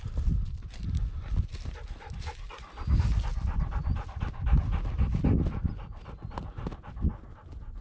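Bird dog panting rapidly in loud, irregular breaths, from the exertion of retrieving a shot dove.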